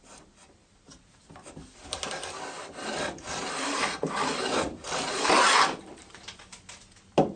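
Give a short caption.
Wooden fillister (rabbet) plane cutting a rebate along the edge of a board.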